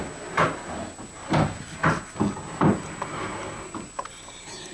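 A few short, irregular knocks or thumps, about six in three seconds, the first the loudest.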